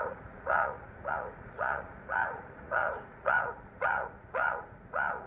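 An animal calling: one short call repeated steadily about twice a second.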